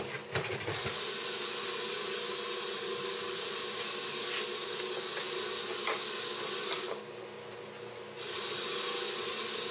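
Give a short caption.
Scattered clicks and knocks of a hand tool and wooden parts being handled on a workbench, over a steady hiss and hum that cuts out abruptly several times.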